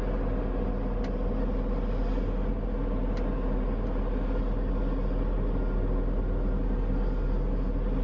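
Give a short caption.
Diesel engine of a John Deere logging machine running steadily at constant speed, a deep even rumble heard from inside its cab.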